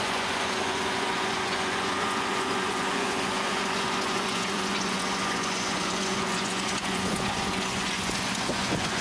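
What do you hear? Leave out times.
JCB Fastrac tractor's engine running steadily at a constant pitch while it pulls a reversible plough through stubble.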